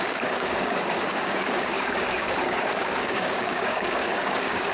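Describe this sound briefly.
Shallow river water running over rocks, a steady rushing that gets louder in stretches, with a few brief splashes from wading and reaching into the water.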